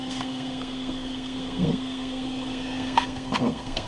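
Steady low electrical hum, with a few short clicks and knocks of the GoPro being handled, most of them in the last second or so.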